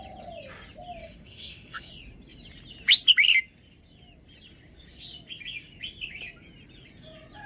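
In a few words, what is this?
bulbul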